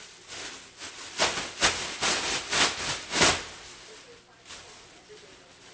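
Plastic packaging being handled: a flurry of crinkling and rustling strokes, loudest from about one and a half to three and a half seconds in, then fading to light rustles.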